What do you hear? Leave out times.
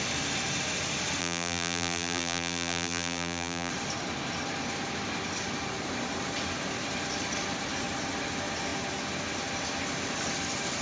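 Automated production-line machinery running steadily: a dense, continuous mechanical noise with a few steady held tones through it.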